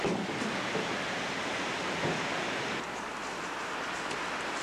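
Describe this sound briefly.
A loud, steady hiss with faint crackles in it, like wind or radio static.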